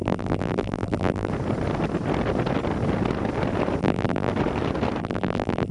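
Strong wind buffeting the camera's microphone: a loud, steady, gusty rumble.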